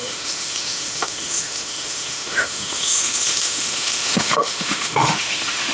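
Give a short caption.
Battered chicken pieces deep-frying in hot oil in a large iron karahi, giving a steady sizzle as they are lifted out with a perforated metal skimmer.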